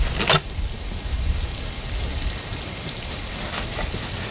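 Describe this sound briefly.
A fillet knife slicing through a raw blackfin tuna fillet on a plastic cutting board, trimming out the bones and bloodline.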